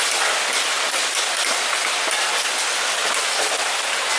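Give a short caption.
Steady rain falling on a puddle and wet fallen maple leaves: a constant hiss with many sharp individual drop splashes scattered through it.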